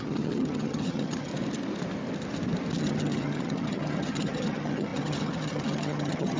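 Steady rolling rumble of a small electric scooter's wheels on a paved path, heard from the moving ride, with a sharp knock a little after halfway through and a few more knocks near the end.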